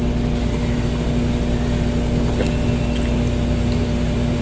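Steady electrical-mechanical hum of room tone, one held tone over a low rumble, with two faint clicks, one partway through and one near the end.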